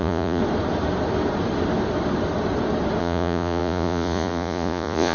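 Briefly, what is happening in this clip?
HVAC air handler's blower running steadily.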